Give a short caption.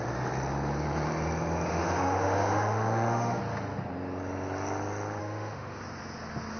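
Cars driving past on a highway.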